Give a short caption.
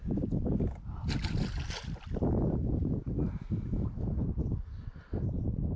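Water splashing and sloshing close to the microphone as a small largemouth bass is let go back into the lake at the rocks, with a low, uneven rumble over it.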